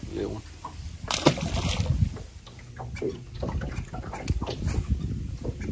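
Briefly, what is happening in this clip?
Wind rumbling on the microphone over open water, with scattered light knocks and clicks of handling aboard a small aluminium boat.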